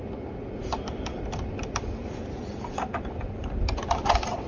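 Light clicks and taps of hands handling a 1:18 scale diecast model car, scattered from about half a second in and bunching into a louder cluster near the end.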